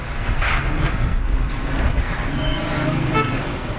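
Heavy engine running with a steady low rumble, amid street noise and a few faint short tones.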